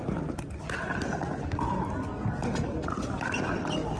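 Pickleball rally: several sharp pops of paddles striking the hard plastic ball, unevenly spaced, with faint voices in the background.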